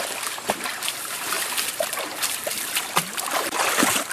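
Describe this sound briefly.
Feet splashing as a person wades through a shallow, fast-flowing stream, irregular steps over the steady rush of the current.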